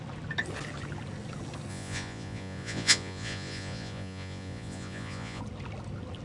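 Water lapping and trickling at the bank, with a few sharp clicks from handling the rod and spinning reel, the loudest about two and a half seconds in.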